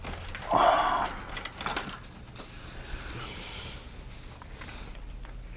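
Handling sounds at a drawing board: a plastic ruler and pencil being picked up and laid on the paper, with light knocks and rubbing. One brief louder sound about half a second in.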